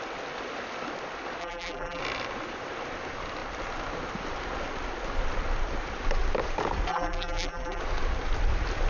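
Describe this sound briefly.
Steady rush of river rapids, with the crackle of a small birch-bark fire catching.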